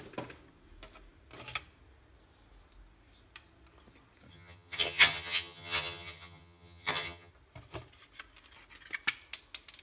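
Hard plastic parts of a cordless hand vacuum being handled and pulled apart: scattered clicks, knocks and scrapes of the housing and motor assembly, busier from about halfway through.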